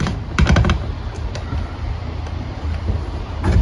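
A quick cluster of light clicks about half a second in and two fainter clicks around a second and a half, then quiet room tone.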